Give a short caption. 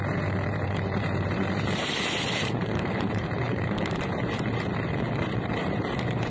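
Formula 1 tunnel boat's racing outboard engine running at race speed, heard on board over heavy wind noise on the microphone and rushing water.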